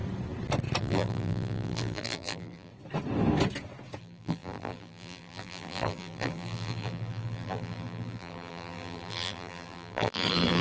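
Suzuki car engine running, heard from inside the cabin while driving, with its drone dropping lower after about four seconds. Several sharp clicks and knocks are heard over it, and one loud sharp thud comes near the end, fitting a car door being shut.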